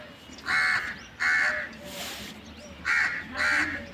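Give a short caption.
Crow cawing repeatedly.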